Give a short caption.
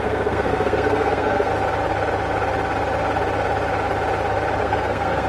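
8mm film projector running.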